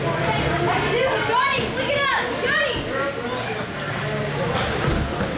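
Crowd of spectators at a youth ice hockey game: overlapping voices and shouts, with a cluster of high calls about one and a half to two and a half seconds in.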